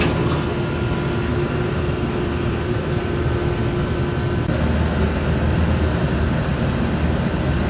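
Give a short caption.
Outdoor unit of a three-phase air conditioner running.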